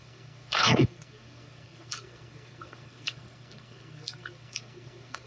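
A person eating grilled street food: one loud breathy burst about a second in, then faint scattered mouth clicks of chewing over a steady low hum.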